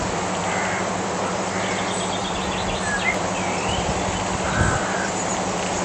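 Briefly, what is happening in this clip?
Looped outdoor ambience: a steady hiss and low hum with short bird calls and soft low thumps.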